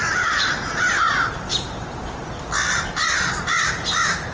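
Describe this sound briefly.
A flock of crows cawing together in a dense, overlapping racket.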